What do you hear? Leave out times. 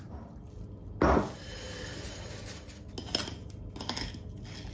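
Glass spice jars with steel lids being handled and set down on a wooden tabletop: a series of sharp clinks and knocks.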